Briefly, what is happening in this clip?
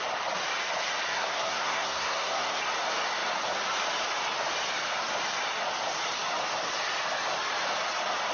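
Container freight train hauled by the E594-016 electric locomotive approaching, growing steadily louder.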